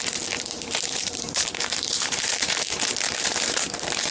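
Thin clear plastic bag crinkling as hands open it and work a photocard out, a dense run of fine crackles that is loudest past the middle.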